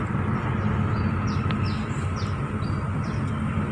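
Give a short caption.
Car cabin noise while driving: a steady low engine and road hum.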